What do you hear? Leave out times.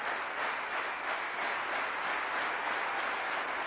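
Large indoor audience applauding steadily, a dense wash of many hands clapping at an even level.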